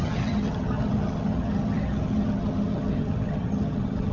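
Scania double-decker bus on the move, heard from inside the passenger saloon: a steady low drone of engine and road noise, with a brief knock right at the start.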